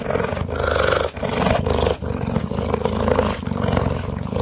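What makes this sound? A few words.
cheetah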